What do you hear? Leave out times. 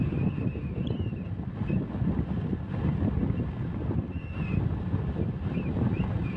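Steady engine and road noise of a moving vehicle, heard from on board as it drives along a wet road. A faint, wavering high tone comes and goes above the rumble.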